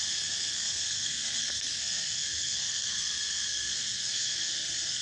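Steady high-pitched drone of an insect chorus, unchanging throughout, with a faint click about one and a half seconds in.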